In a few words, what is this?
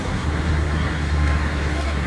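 car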